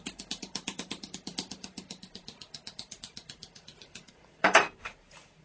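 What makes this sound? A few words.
kitchen tool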